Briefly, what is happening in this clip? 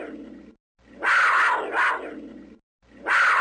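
Panther snarling.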